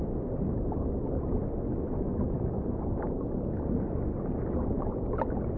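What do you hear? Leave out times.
Deep-sea underwater ambience: a steady, muffled low rumble of moving water.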